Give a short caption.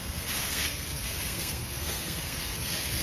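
Plastic bag crinkling and rustling as it is wrapped by hand over engine parts.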